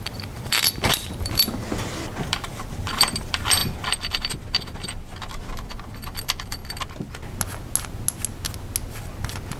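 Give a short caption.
Steel bolts and a shift-linkage lever handled and fitted by hand: scattered small metallic clicks and clinks.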